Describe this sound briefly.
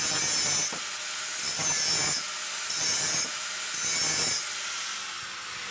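Power tool working the steel of a winch brake spindle.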